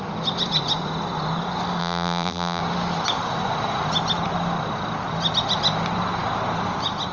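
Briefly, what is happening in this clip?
White-plumed honeyeaters calling.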